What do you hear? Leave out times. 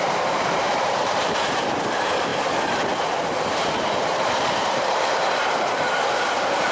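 Container freight train passing close by.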